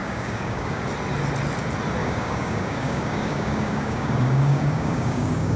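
Street traffic noise, with the low hum of a motor vehicle's engine that grows a little louder in the second half.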